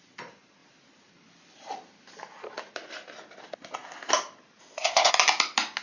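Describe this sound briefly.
Plastic skincare jar of toner pads being handled and its lid taken off.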